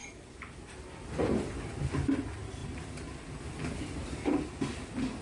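A few irregular dull thumps over a low steady rumble, the loudest about two seconds in.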